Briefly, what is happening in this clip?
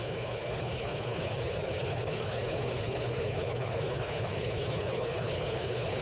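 Steady ballpark background noise: an even, featureless wash with no distinct events.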